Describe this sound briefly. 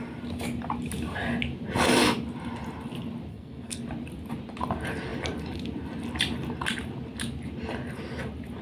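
Close-up mouth sounds of a person chewing fried fish, with a few sharp crunching clicks.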